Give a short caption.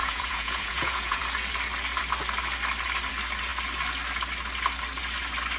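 Milkfish frying in hot oil in a lidded pan: a steady sizzle dotted with small crackling pops, gradually getting a little quieter.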